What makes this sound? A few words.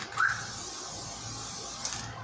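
spray paint can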